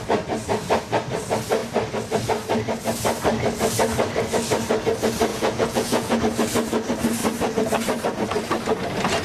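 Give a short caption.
Narrow-gauge steam locomotive working toward the camera, its exhaust beats hissing and growing louder and quicker as it nears.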